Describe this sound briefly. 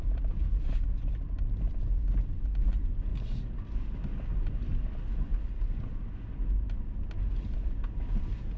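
Toyota 4Runner driving on a gravel forest road: a steady low rumble of engine and tyres, with scattered small ticks and rattles over it.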